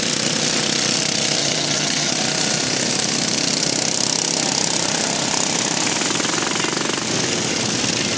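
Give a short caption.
Racing ride-on lawn mowers' small engines running loudly on the course, several at once.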